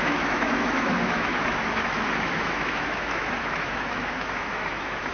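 An audience applauding, the clapping slowly fading.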